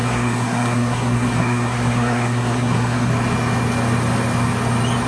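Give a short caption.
Soft-serve ice cream machine running with a steady low motor hum while dispensing a tall cone.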